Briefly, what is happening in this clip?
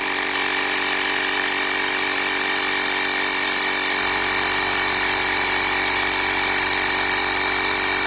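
ROCGORLD R7 portable tire inflator's compressor running steadily with a constant hum and high whine while it fills an inflatable ball.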